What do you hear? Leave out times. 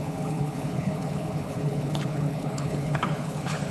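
A utensil clinking and scraping against a metal pan as shrimp are stirred and tossed, in scattered sharp knocks over a steady low hum.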